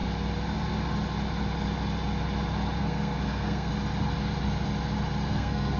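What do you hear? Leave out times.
Medium-duty bucket truck's engine running steadily, powering the hydraulics while the aerial boom is raised.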